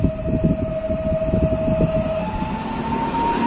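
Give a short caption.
Electric multiple unit running in along the platform and slowing. Its electric drive whines.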